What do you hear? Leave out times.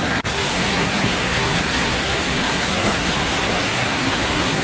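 Steady rain falling, an even hiss that holds without letup.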